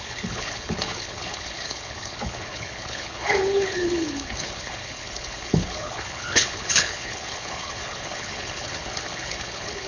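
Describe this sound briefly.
Chicken and potatoes sizzling in sauce in a stainless steel sauté pan, with a spoon scraping and knocking against the pan as it stirs.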